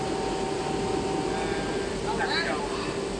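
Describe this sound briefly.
Steady hum and rush of workshop machinery in a large factory hall, with steady tones in it.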